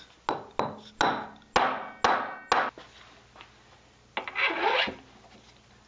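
A hammer tapping a steel tool held on the end of a black walnut blank: six sharp, ringing strikes about half a second apart. A scraping rub of about a second follows near the end.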